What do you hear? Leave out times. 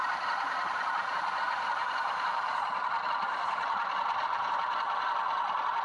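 Model train running on the layout: a steady motor whir with the wheels rattling and clattering over the track.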